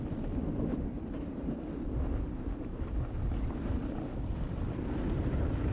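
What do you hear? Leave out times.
Wind rushing over the microphone and a snowboard sliding and carving on packed, groomed snow.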